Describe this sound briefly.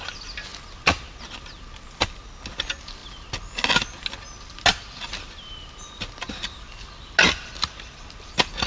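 Shovel blade chopping into forest soil and roots.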